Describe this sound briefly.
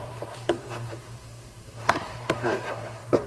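Plastic trim removal tool prying at the clips of a Hyundai i30 rear door panel.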